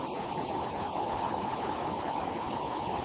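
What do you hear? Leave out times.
Floodwater rushing through a street, a steady noise of churning water.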